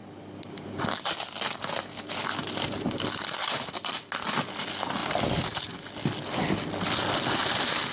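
Clear plastic wrap crinkling and tearing as it is pulled off a cardboard shipping box, starting about a second in, followed by the plastic liner inside the box crinkling as it is opened.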